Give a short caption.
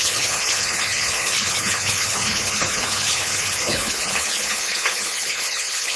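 Semolina-coated fish pieces shallow-frying in hot oil in a pan, a steady sizzle.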